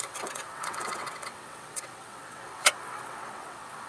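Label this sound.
click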